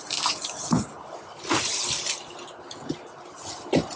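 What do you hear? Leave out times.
Handling noise in a quiet truck cab: a scattered series of short clicks, light knocks and rustles.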